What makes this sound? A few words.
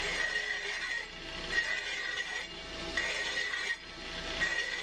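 brake lathe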